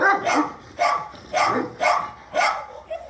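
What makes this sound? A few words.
dog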